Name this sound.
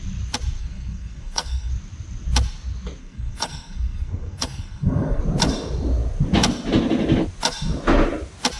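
clock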